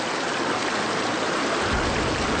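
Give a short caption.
Steady rushing of fast-flowing river water, fading in from quiet and growing louder.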